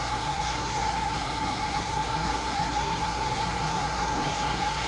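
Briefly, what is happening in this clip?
Airbrush air compressor running steadily with a constant high whine, and air hissing through the airbrush as the paint is sprayed.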